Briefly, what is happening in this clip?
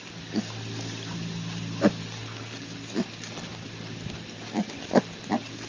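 Young piglets grunting quietly as they root about, a dozen or so short grunts at irregular intervals.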